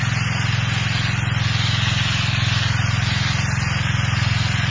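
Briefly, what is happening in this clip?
Gas-powered pressure washer engine running steadily at an even pitch, with a constant hiss over it.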